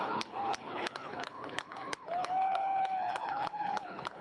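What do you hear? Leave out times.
An aircraft passing overhead.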